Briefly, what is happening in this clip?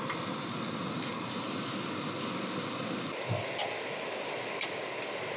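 Chopped bacon sizzling in a nonstick frying pan on a propane camp stove, a steady hiss stirred with tongs and a spatula, with a few sharp clicks.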